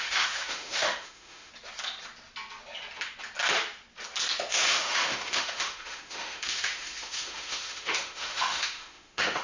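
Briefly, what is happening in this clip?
Packing being pulled and cut off new steel exhaust headers: irregular crinkling and tearing of plastic wrap and cardboard, broken by several sharp knocks.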